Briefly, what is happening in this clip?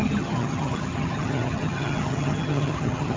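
Steady road and engine noise of a moving car, heard from inside the cabin: a constant low rumble with no distinct events.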